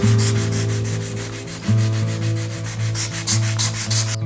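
Sandpaper rubbed by hand over the dense wenge wood of a hand-made plane body, in rapid back-and-forth strokes. The strokes stop shortly before the end.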